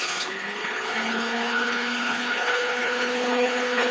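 Electric motor and cutter of a homemade table-mounted woodworking machine running with a steady whine. About half a second in, the cutting noise stops and the pitch rises as the cutter spins free. Near the end the cutting noise returns and the pitch drops as it takes up load in wood again.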